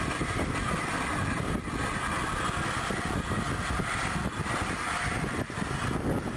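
Railbike rolling along a railway line: its wheels running on the steel rails in a steady, dense rumble.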